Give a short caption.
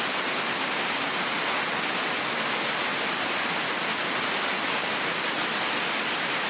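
Waterfall cascading down stepped rock ledges into a pool: a steady, unbroken rushing of falling water.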